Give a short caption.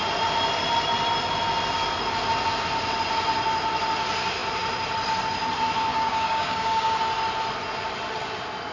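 Steel wheels of a Norfolk Southern maintenance-of-way train squealing against the rails as the train rolls slowly by.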